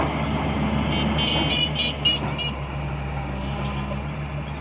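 Caterpillar 320 excavator's diesel engine running steadily. Between about one and three seconds in, a string of short, high-pitched horn toots sounds over it.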